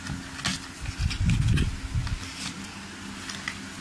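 Small metal hand tools handled in a zippered soft tool case: a few light clicks and taps, with a stretch of rubbing and rustling about one and a half seconds in, then scattered soft ticks.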